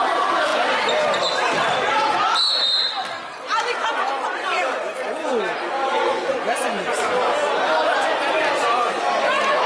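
Gym full of overlapping voices from players, benches and spectators, with a basketball bouncing on the hardwood. A short, high referee's whistle blast about two seconds in stops play.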